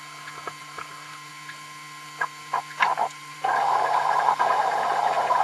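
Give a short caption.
Steady low electrical hum. Three stretches of rushing noise.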